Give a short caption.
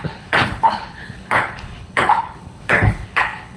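Table tennis rally.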